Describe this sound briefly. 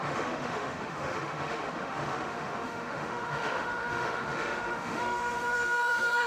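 Express train passing through a station at speed.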